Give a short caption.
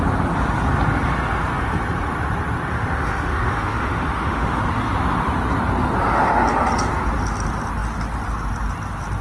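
Kick scooter's small hard wheels rolling over rough concrete, swelling louder each time it passes close by.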